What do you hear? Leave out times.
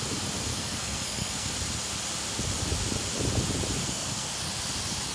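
Generator-powered electric air pumps running steadily, blowing air through hoses into an inflatable deck and lounger chambers.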